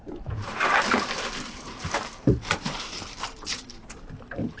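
A short rush of splashing water about a second in, with scattered knocks and clatters on the boat.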